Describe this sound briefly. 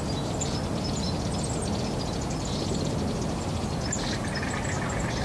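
Birds calling.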